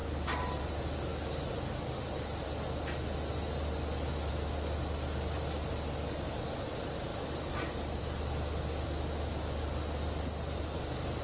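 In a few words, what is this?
drilling rig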